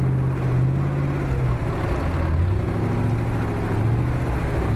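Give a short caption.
Engines of a UAZ-469 and a GAZ-66 off-road truck revving hard under load as they churn through deep mud. The engine note climbs, holds and drops again several times.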